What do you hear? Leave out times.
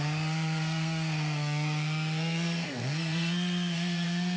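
Stihl MS 382 two-stroke chainsaw running at full throttle as its chain cuts into a thick rain tree trunk.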